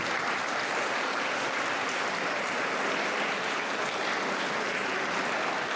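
Audience applauding: steady clapping from many hands that begins straight away and keeps an even level throughout.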